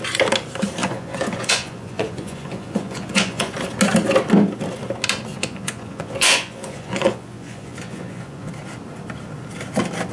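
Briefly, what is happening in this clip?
Irregular plastic clicks, knocks and rubbing as an air filter is pressed and seated into the BMW S1000RR's plastic airbox by hand.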